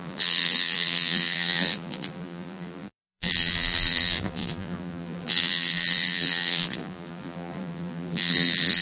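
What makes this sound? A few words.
fishing reel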